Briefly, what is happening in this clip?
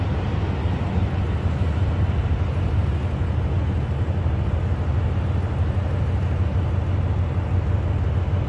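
KiHa 183 series 1000 diesel railcar train pulling away.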